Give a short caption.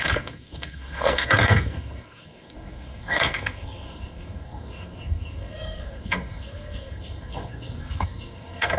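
Scattered clinks and knocks of metal kitchen tongs against a wire grill rack and a glass bowl as mushrooms are handled.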